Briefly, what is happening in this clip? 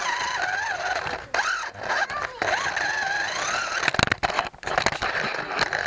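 Scalextric slot car's small electric motor and gears whining, heard from on board the car, the pitch rising and falling as the car speeds up and slows through the track. A few brief cut-outs and sharp clicks break the whine.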